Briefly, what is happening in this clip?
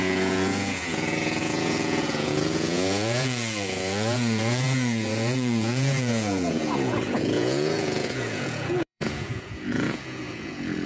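Trail dirt bike engine revving in quick repeated rises and falls as the bike struggles up a steep, loose dirt climb, its rear wheel spinning in the soil.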